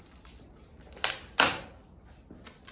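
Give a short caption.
Cardboard shipping box being torn and pulled open by hand, making sharp tearing and flapping sounds in three quick groups.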